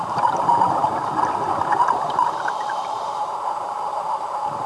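Muffled underwater bubbling and gurgling around a scuba diver, busiest in the first couple of seconds.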